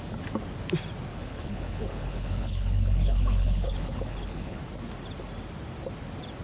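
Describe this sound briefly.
Outdoor ambience dominated by a steady high-pitched insect drone.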